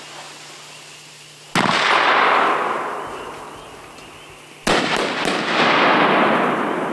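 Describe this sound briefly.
Aerial fireworks shells bursting.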